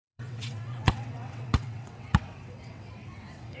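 A basketball bouncing three times on a concrete court: three sharp slaps about six-tenths of a second apart.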